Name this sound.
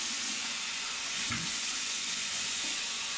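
faucet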